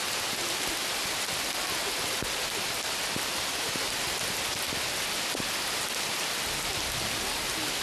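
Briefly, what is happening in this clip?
Heavy rain pouring steadily, with occasional sharp ticks of drops landing close by.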